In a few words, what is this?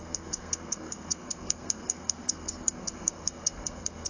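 spark igniter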